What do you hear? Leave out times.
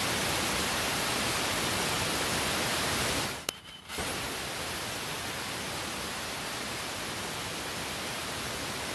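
Small homemade compressed-air and propane rocket engine firing through its bell nozzle: a loud, steady hiss of supersonic exhaust.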